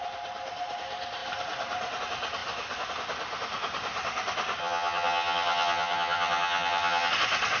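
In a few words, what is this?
steam locomotive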